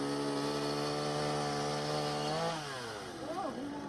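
Two-stroke petrol chainsaw held at full throttle, cutting through a wooden plank with a steady high engine note; about two and a half seconds in, the cut is through and the engine falls away to idle.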